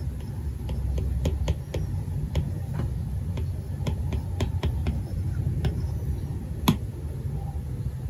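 Apple Pencil tip tapping and ticking on an iPad's glass screen during handwriting: faint, irregular clicks, with one sharper tap near the end, over a low room hum.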